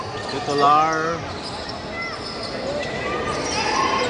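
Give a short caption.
Basketball being dribbled on a hardwood gym court.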